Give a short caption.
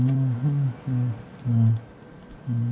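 A low voice humming a slow tune in short phrases, with faint clicks.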